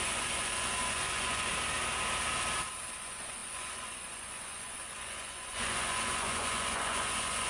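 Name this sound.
band saw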